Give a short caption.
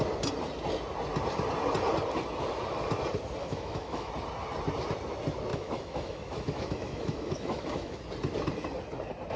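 WDP-4D diesel locomotive's EMD two-stroke engine passing close by.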